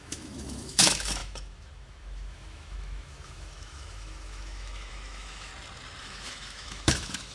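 Handling noises from unboxing toy cars. There are two sharp clacks, about half a second in and again near the end, with a few lighter clicks between them, over a low steady hum.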